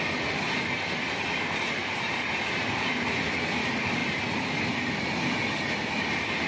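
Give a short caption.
Shatabdi Express passenger train running past at speed behind an electric locomotive: a loud, steady rush of coach wheels on the rails.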